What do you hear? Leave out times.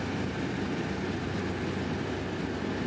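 Rice combine harvester running steadily, a constant low mechanical drone with no let-up.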